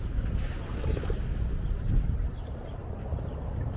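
Wind buffeting the microphone in an uneven low rumble, over the wash of lake water against the shore.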